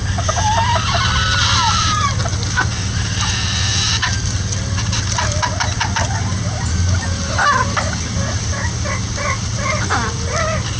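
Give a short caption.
Bantam chickens clucking and calling.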